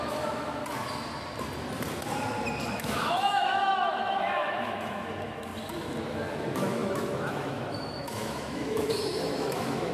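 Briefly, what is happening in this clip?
Badminton rackets hitting a shuttlecock again and again during a doubles rally, heard as scattered sharp hits, over almost continuous talking from people in the hall.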